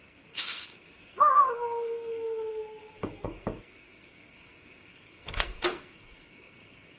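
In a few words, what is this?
door knock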